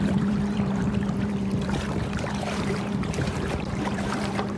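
Water lapping and trickling around stand-up paddleboards on a river, with a couple of brief splashier moments near the end. A steady low hum runs underneath.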